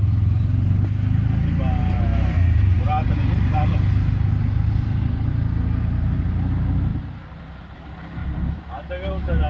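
Auto-rickshaw's small engine running with a loud, rapidly pulsing low drone, heard from inside the open passenger cabin. About seven seconds in the drone falls noticeably quieter.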